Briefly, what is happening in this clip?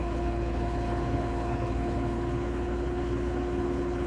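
1999 Bobcat 864 tracked skid steer's diesel engine running steadily under operation.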